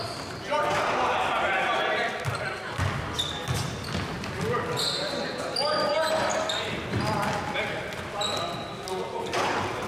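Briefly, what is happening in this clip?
Basketball game in a large gym: the ball bouncing on the hardwood court and players calling out indistinctly, with a hall echo.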